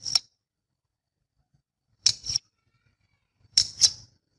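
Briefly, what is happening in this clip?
Steel screwdriver shaft clicking against a ring magnet as it is put on and twisted off again and again to magnetize the screwdriver.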